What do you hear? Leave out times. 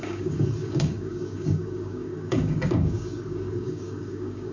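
A few short knocks and clacks on the tabletop.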